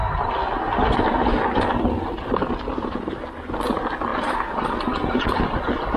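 Electric mountain bike rolling over a rough trail: steady rushing tyre and ground noise with frequent sharp knocks and rattles as it hits bumps.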